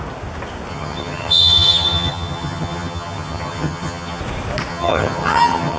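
Referee's whistle blown once, a short high blast about a second in, stopping play for a free kick. Players shout near the end.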